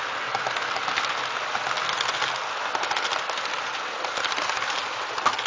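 Model train passenger cars rolling fast along the track, a steady rushing clatter of metal wheels and rails full of small rapid clicks, with one sharper click near the end.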